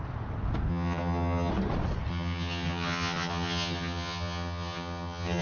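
Wind buffeting the microphone with a steady low rumble. Plastic grocery bags rustle and things knock over it.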